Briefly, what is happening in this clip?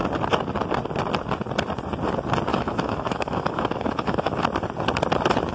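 Wind rushing over the microphone over the steady running noise of a vehicle travelling on a dirt road, with many small clicks and knocks throughout.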